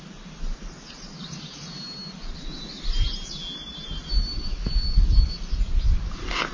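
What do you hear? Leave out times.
A songbird singing short, thin, steady whistled notes in a few separate phrases over a quiet background.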